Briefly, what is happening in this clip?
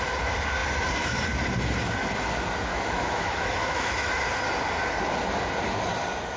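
A passenger train running through the station at speed: a loud rush of wheels on rail with a steady high squeal.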